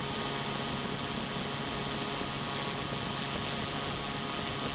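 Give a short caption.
Quicksilver MX ultralight's two-stroke engine and pusher propeller droning at a steady pitch in flight, with rushing wind over the exposed airframe.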